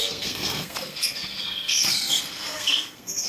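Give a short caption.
Gouldian finches in a cage calling with many short, high chirps and twitters, mixed with brief rustling noises.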